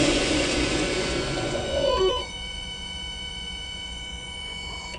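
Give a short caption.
Belt grinder with an 18-inch contact wheel, run by a 2 hp motor on an AC Tech Lenze MC1000 drive, spinning down after being stopped.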